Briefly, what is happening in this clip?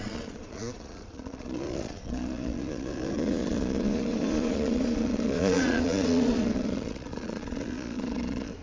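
Dirt bike engine revving hard and easing off again and again as it is ridden, its pitch rising and falling.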